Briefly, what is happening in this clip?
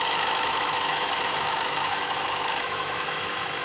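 One-handed cordless reciprocating saws running steadily as their 18-teeth-per-inch metal blades cut through aluminum angle.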